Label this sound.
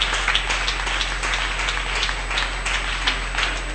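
applause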